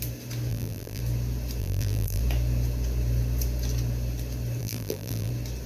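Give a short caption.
Small foil-wrapped butter portions being snipped open and unwrapped by hand.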